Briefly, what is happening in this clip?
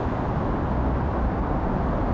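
Steady city road traffic noise.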